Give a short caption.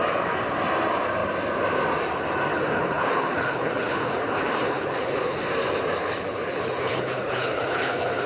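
The two Rolls-Royce Trent 700 turbofans of an Airbus A330-200 on final approach: a loud jet rush with a whine that drifts slightly lower in pitch as the airliner passes close.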